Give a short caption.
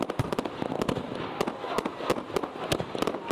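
Fireworks going off in a display.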